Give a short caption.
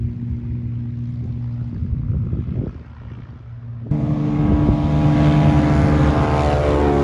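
Light propeller airplanes' piston engines running loud and passing by one after another, the pitch falling as each goes past.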